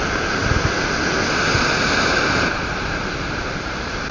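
Rough ocean surf washing and breaking against a rock wall, a steady rushing noise.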